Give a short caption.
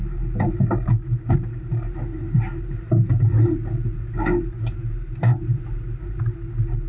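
Muffled, steady rush of wind and water on an Olson 25 sailboat beating upwind through choppy water, with frequent short, sharp knocks.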